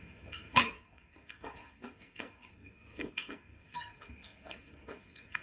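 Metal spoons and chopsticks clicking and tapping against bowls, a plastic container and a metal tray during a meal, with one sharper metallic clink that rings briefly about half a second in.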